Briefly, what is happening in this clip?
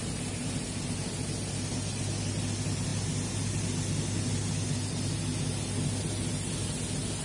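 Paddy winnowing machine running, its fan blowing a steady rushing hiss of air and chaff as paddy pours through, over a steady low hum.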